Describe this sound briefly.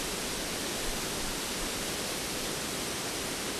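Rushing water of a mountain brook cascading over rocks.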